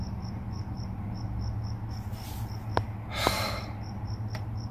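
A cricket chirping, short high chirps repeating evenly about four times a second, over a low steady hum. A short breathy noise comes about three and a half seconds in.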